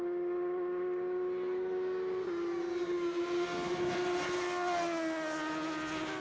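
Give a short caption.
Superbike racing motorcycle engines held at high revs.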